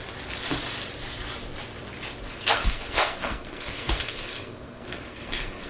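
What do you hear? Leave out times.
Trading cards and their packaging being handled on a table: irregular rustling, crinkling and scraping, with a few light knocks.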